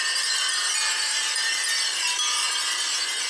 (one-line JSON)
{"title": "Nara, Tagawa, Fukuoka, Japan - 3000 Glass Wind Chimes at Byodoji", "date": "2019-08-17 12:53:00", "description": "Byodoji hangs a collection of more than 3000 glass wind chimes every summer.", "latitude": "33.62", "longitude": "130.81", "altitude": "68", "timezone": "Asia/Tokyo"}